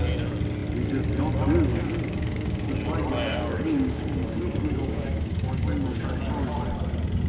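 Background voices of people talking over a steady low rumble, with a faint steady hum that fades out about two and a half seconds in.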